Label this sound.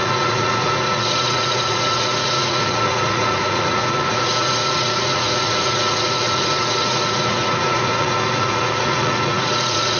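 metal lathe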